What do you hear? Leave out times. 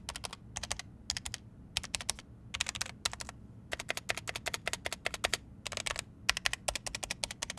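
Typing on a Glorious GMMK 3 Pro keyboard with stock Lynx Hall effect switches in a polycarbonate plate: rapid runs of keystrokes with a few short pauses. The keys give a high-pitched clack, which the reviewer blames on the switches moving freely in the polycarbonate plate.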